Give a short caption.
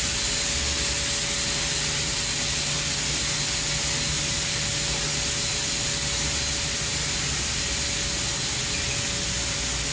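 Ryko Radius HT touchless car wash spraying water onto a vehicle: a steady hiss of spray with a low hum underneath.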